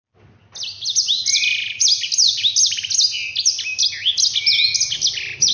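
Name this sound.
finch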